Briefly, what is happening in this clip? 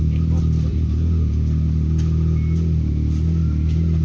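Vehicle engine idling steadily, a low, even hum.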